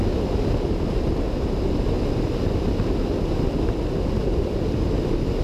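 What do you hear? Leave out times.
Wind rushing over an outside-mounted camera with the Cessna Cardinal's engine and propeller droning steadily underneath on a landing approach.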